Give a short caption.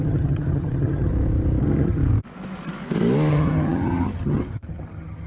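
Enduro dirt bike engine under way, revs rising and falling as it is ridden, with a heavy low rumble.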